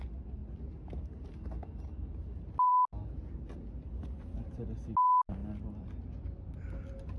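Two short beeps of a single pure tone, about two and a half seconds in and again about two seconds later, each laid into a gap where all other sound is cut out: edited-in censor bleeps. Low street background with faint clicks runs between them.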